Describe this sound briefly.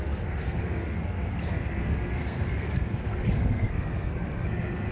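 Insects trilling steadily on a high note with an evenly repeating pulse.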